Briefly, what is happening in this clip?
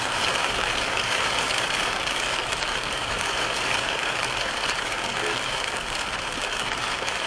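A car driving slowly in heavy rain, heard from inside the cabin: a steady hiss of rain on the glass and body and tyres on the wet road, over a low engine hum.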